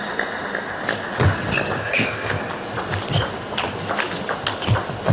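Table tennis ball clicking back and forth off the bats and table in a rally, starting with the serve about a second in.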